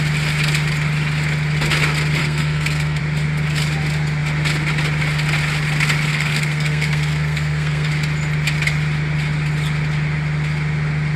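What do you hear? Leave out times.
Twin-shaft scrap shredder running with a steady low hum.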